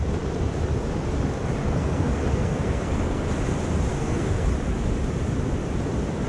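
Sea waves washing onto the beach in a steady rush, with wind buffeting the microphone and adding a low rumble.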